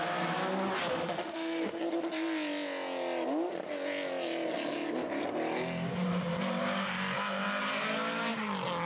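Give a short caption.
Historic rally car engines at full throttle, the note climbing through the gears and dropping at each change.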